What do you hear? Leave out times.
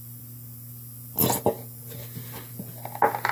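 Plastic bottle of Elmer's school glue squeezed upside down over a container: a few short squelches and taps.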